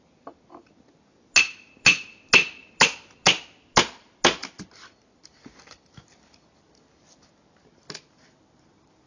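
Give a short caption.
Steel splitting wedges being hammered into a cedar log to split it lengthwise.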